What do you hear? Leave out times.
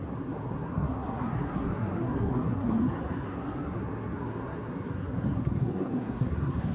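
Airbus A321neo jet taking off and climbing away, its Pratt & Whitney PW1100G geared turbofans at takeoff thrust.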